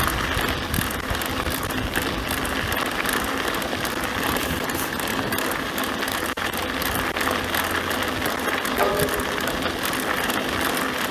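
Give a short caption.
Mountain bike ridden along a sandy dirt track.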